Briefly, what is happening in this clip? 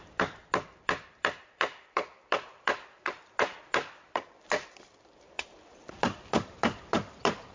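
Large knife being struck into a green yew limb to cut V-notches through it.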